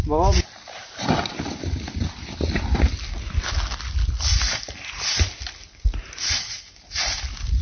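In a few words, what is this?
broom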